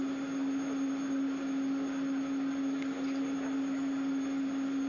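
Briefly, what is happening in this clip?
Jet airliner cabin while taxiing: a steady droning whine over a constant rush of air, the engines at low power.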